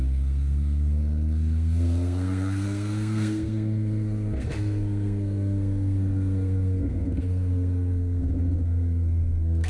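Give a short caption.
Peugeot 206 engine with a straight-through exhaust running direct from the manifold, very loud as heard from inside the cabin while driving.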